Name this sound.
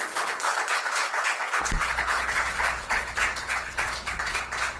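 applause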